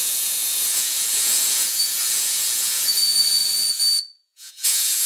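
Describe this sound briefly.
Compressed-air blow gun blowing out a drilled hole in a part held in a lathe chuck.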